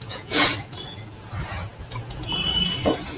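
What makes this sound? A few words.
mouse click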